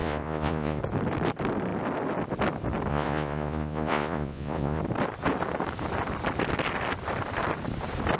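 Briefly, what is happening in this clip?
Rushing water of a shallow, rocky mountain river running over rapids, with wind buffeting the microphone in gusts.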